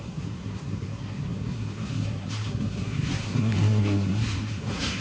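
A motor vehicle's engine running with a steady low hum, growing louder about three and a half seconds in, then easing slightly.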